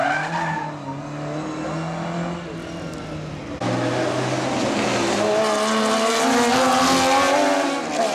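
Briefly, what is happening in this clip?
Historic rally car engines revving hard through tight corners, the pitch rising and falling with throttle and gear changes.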